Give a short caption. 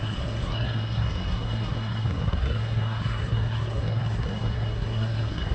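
Helicopter running close by, a steady low rotor drone with a constant high turbine whine over it.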